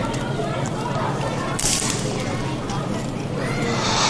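A bundle of thin dry twigs cracking twice in a boy's hands about two seconds in, as he tries to snap them, against near silence.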